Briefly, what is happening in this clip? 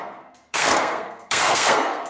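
Smith & Wesson Bodyguard 380 pocket pistol firing .380 ACP rounds.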